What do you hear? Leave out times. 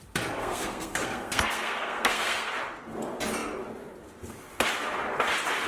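Thin sheet-metal interior wall panel of a school bus being bent and pulled off the wall, flexing with metallic rushes and clanking with many uneven knocks and rattles.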